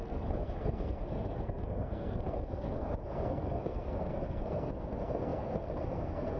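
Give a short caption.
A UTV driving at a steady speed along a dirt road: engine and driving noise held even throughout, with no change in pace.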